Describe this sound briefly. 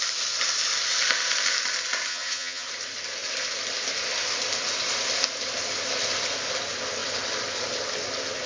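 Chicken pieces sizzling and crackling as they fry in a pot.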